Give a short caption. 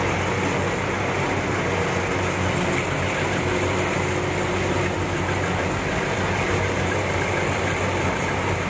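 Rice combine harvester running steadily as it cuts standing ripe rice: a continuous engine hum under an even mechanical noise from the machine, with no change in pace.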